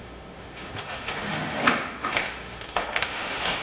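Scissors cutting a corrugated cardboard box blank, with a dozen or so irregular snips and scrapes of the cardboard.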